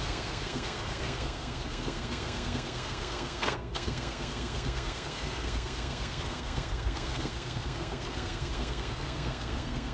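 Rain on a moving car's windscreen and body with tyres hissing on a wet road over a steady low road rumble, heard from inside the cabin. The noise breaks off briefly about three and a half seconds in.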